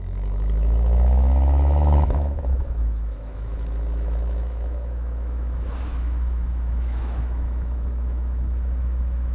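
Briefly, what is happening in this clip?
Modified Mini Cooper R56 John Cooper Works turbocharged four-cylinder with an Akrapovic downpipe, heard from inside the cabin while driving.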